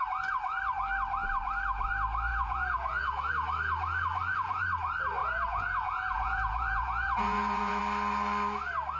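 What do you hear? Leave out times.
Fire truck siren on a fast yelp, heard from inside the cab.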